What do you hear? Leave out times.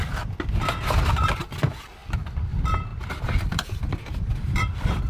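Cardboard boxes being shifted and rummaged through in an under-bed storage locker: rustling and scraping of cardboard with irregular knocks and a few short, light clinks, over a low rumble.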